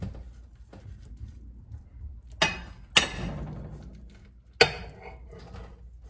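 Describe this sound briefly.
Slotted spatula and skillet clinking and scraping against a ceramic plate as an omelet is slid out of the pan onto it: several sharp, separate clinks and clatters.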